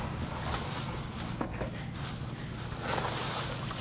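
A black plastic bag rustling as it is handled, with a few light knocks, over a steady low hum.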